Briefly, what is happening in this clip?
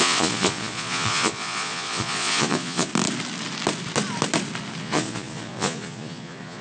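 Fireworks display.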